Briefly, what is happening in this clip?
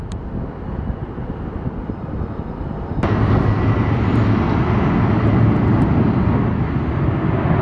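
Airliner jet engine noise as a plane lifts off.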